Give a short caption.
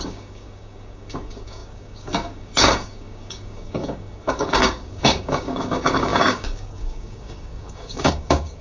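A ceramic bowl scraping and knocking on a wooden floor as it is dragged about, in short, irregular strokes.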